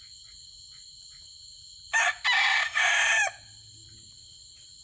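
A gamefowl rooster crowing once, about two seconds in: a short first note followed by a longer held call, lasting about a second and a half in all.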